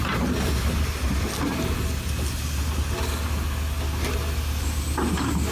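Steam locomotive and tender turning slowly on a turntable: a steady low rumble with a few short knocks and hisses, the last and loudest about four and a half seconds in.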